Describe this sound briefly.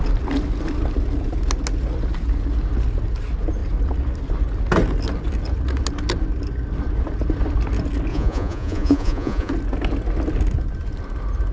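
Bicycle ride heard from the rider's camera: a steady low rumble of wind on the microphone and tyres on the path.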